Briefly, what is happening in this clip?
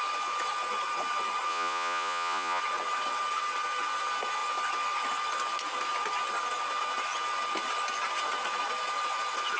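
A faint steady high-pitched whine, with a few light, sharp clicks scattered through as metal tweezers place small gold star pieces on resin-filled keychain molds.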